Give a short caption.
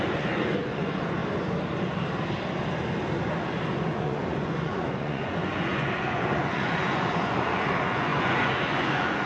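Airliner jet engines running, a loud steady rush of noise that swells and eases slowly without stopping.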